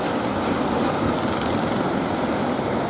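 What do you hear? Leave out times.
Engines of several fishing boats and outrigger jukung running steadily as a continuous drone, mixed with surf washing onto the shore.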